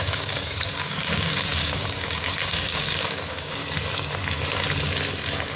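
Onion-and-cucumber rice-flour vada deep-frying in hot oil in a kadhai: a steady sizzle with scattered crackles and pops.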